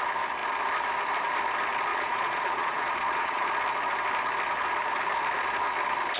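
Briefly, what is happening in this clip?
Kingsbury 23 tapping unit running through its cycle: a steady machine whine with several held tones.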